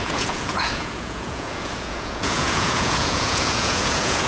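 Ocean surf washing over shoreline boulders, swelling louder about halfway through as a wave comes in and breaks into white water around the rocks.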